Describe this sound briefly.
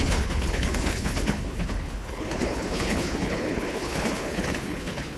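Train running on rails: a low rumble with the clickety-clack of wheels over the rail joints, slowly fading away.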